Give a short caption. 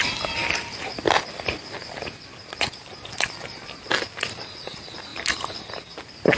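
Close-miked chewing and lip-smacking while eating chicken and rice by hand.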